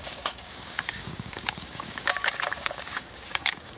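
Handling noise from a plastic water bottle: irregular clicks, taps and crinkles as it is turned over in the hands, with a cluster of quick clicks in the middle.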